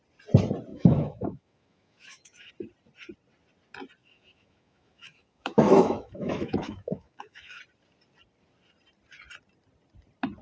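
Metal clinks and knocks from a front axle U-joint's bearing cups and yoke being handled and fitted by gloved hands, in short separate bursts, the loudest about halfway through.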